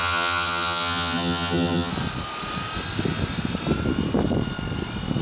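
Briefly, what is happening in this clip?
GAUI Hurricane 200 electric RC helicopter in flight: a steady high motor-and-rotor whine whose pitch wavers up and down as it flies.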